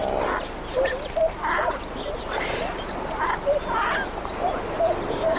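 Duck giving repeated short quacking calls, about one or two a second, over a faint background hiss.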